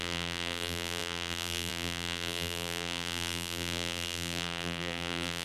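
James Kay steam engine running during a troublesome start, enveloped in escaping steam: a loud steady hiss of steam with a rhythmic pulse of puffs, about two a second.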